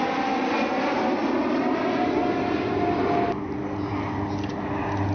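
Three Kawasaki T-4 jet trainers passing overhead in formation: a loud jet rush with a thin whine falling slowly in pitch. About three seconds in, it cuts abruptly to the steady low drone of an E-2C Hawkeye's twin turboprops.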